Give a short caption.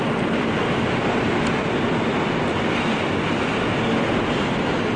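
Steady, loud running noise of a New York City Subway R160 car, heard from inside the car in a tunnel: wheels on the rails and the car's rumble.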